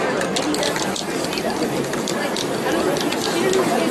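Aerosol spray-paint can hissing in a series of short bursts, with people talking in the background.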